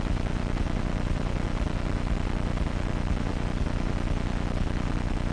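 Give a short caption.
Steady hiss with a low hum underneath and no other sound: the noise floor of a transfer from an old, apparently silent home movie.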